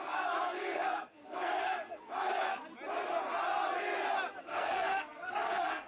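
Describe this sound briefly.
A large crowd of men shouting in protest.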